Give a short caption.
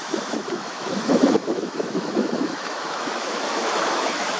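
Wind gusting over the camera microphone.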